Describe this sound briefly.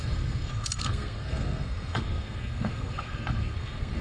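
Wind buffeting the microphone of a camera on a moving bicycle, a steady low rumble, with a few sharp clicks and rattles.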